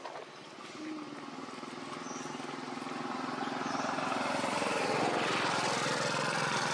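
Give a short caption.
A motor vehicle driving past.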